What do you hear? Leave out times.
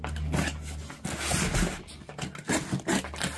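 A box cutter slicing through packing tape on a cardboard box, with the tape ripping and the cardboard flaps rustling in a series of short scrapes and tears.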